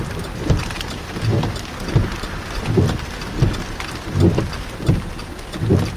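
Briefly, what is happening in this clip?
Heavy rain drumming on a car, with the windshield wipers going.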